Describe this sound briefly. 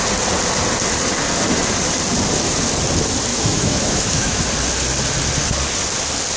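Heavy rain pouring steadily in a thunderstorm.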